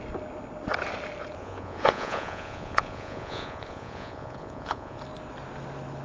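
Fishing tackle handled in a kayak: a few sharp knocks and clicks of the spinning rod and reel, about a second apart in the first half, over a faint steady hum that comes in about three and a half seconds in.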